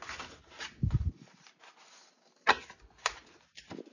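Paper handling: a colouring book's pages and paper bookmarks rustling as a page is lifted and turned, with two sharp crisp snaps of paper about three seconds in, half a second apart.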